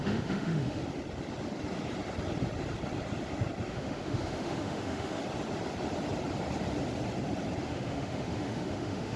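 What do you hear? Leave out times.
Steady rushing noise of surf breaking and foam washing over the shore.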